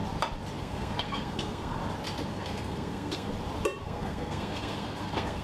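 Busy ramen-shop kitchen: scattered clinks and knocks of dishes, pots and metal utensils, some ringing briefly, over a steady background hiss.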